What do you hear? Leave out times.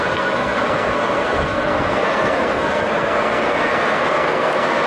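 Diesel locomotive running as it moves slowly past.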